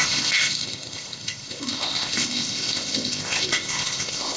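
Chopped garlic and shallots sizzling steadily as they fry in hot oil, not yet crisp. One sharp knock just under half a second in, and a few lighter clicks.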